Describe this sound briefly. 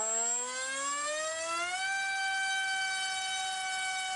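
MultiStar V-Spec 2205 2350 kV brushless racing-drone motor spinning a 6x3 propeller on a 4-cell battery.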